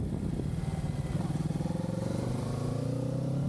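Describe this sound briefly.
Kawasaki Z650's parallel-twin engine pulling away.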